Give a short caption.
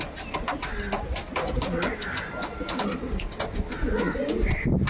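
Andhra high-flyer pigeons cooing again and again in short low calls, with small clicks.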